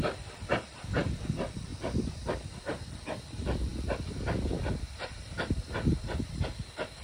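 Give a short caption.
Frisco 1630, a 1918 Baldwin 2-10-0 "Russian Decapod" steam locomotive, working as it pulls away.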